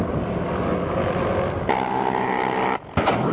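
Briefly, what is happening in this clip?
Little Bird helicopter flying past with a steady rotor and turbine sound.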